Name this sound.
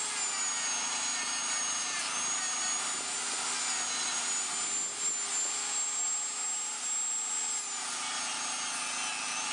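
rotary tool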